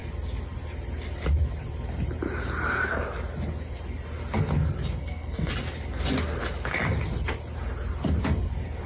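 A deck of cards being shuffled and handled, with a few soft snaps and taps, the loudest about a second in, nearly four and a half seconds in and about six and a half seconds in. Under it, faint, even insect chirping, typical of crickets.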